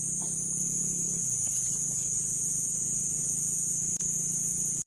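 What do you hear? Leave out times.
A steady, high-pitched chorus of insects chirring, with a low steady hum underneath.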